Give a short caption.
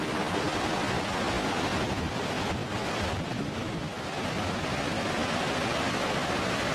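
Large waterfall plunging onto boulders: a loud, steady rush of falling water and spray, with wind buffeting the microphone.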